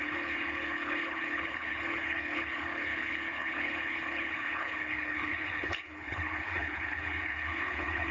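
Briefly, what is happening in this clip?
Earthmoving scraper's diesel engine running steadily as the machine travels over dirt, a loud continuous drone.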